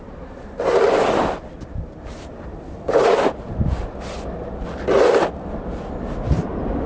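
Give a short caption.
Snow shovel scraping and pushing snow along a driveway.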